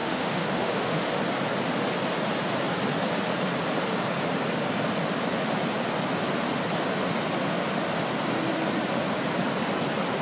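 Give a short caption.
Whitewater of Plaikni Falls' creek rushing and splashing over rocks.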